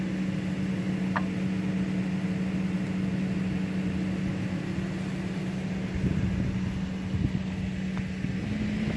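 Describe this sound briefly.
Excavator's diesel engine running steadily.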